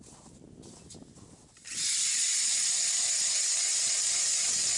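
A Ryobi 18V lithium-ion cordless drill turning an ice auger through a Clam drill plate starts about two seconds in and runs steadily as the blade bores through about 8 inches of lake ice, a loud, even hiss with a high whine. Before it starts there is a low rumble.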